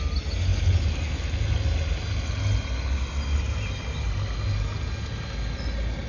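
Wind rumbling irregularly on the microphone, with a faint steady high whine from a radio-controlled model Mark V jet boat running across the water.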